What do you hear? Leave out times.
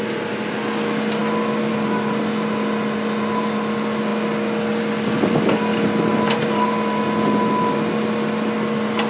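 Hitachi hydraulic excavator running steadily as it swings and lifts its bucket, a constant engine hum with a higher whine that comes and goes. There are a few sharp knocks scattered through it.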